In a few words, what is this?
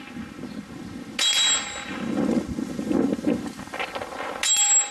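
gunshot on steel target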